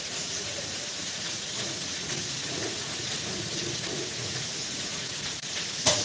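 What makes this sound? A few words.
dough handling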